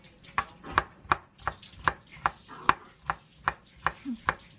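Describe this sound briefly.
Chef's knife chopping pickled yellow radish (danmuji) into strips on a wooden cutting board.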